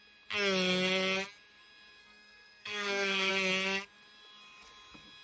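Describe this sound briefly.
Automach HCT30 reciprocating power chisel cutting into basswood in six short bursts, each a loud buzzing tone that dips slightly in pitch as the blade bites, with a faint hum in the pauses between cuts.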